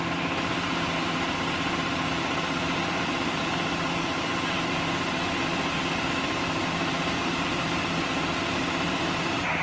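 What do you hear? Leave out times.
Yanmar AW6120 combine harvester's diesel engine running steadily while its auger unloads harvested rice into a truck.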